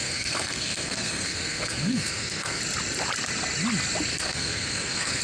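Frogs in a flooded rice paddy giving three short, low calls about two seconds apart, over a steady high insect drone. Scattered faint ticks run through it.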